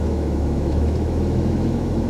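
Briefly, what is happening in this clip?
Car engine and road noise heard from inside the cabin while driving slowly: a steady low rumble.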